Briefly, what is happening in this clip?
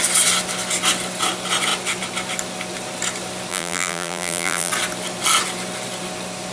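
Light scraping, tapping and rustling of thin balsa wood parts being handled and pressed together on a workbench.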